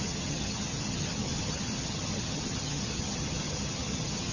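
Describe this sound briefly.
Mountain stream water rushing and splashing over rocky cascades, a steady unbroken rush.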